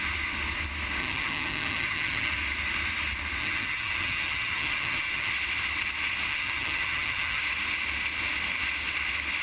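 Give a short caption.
Steady wind rush and low rumble on the microphone of a camera mounted to a vehicle moving along an asphalt highway, even and unchanging throughout.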